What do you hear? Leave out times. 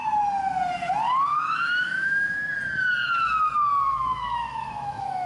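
Fire engine siren on a wail.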